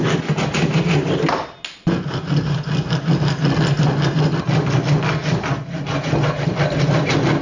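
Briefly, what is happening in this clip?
Hand saw cutting through PVC pipe held in a bench vise.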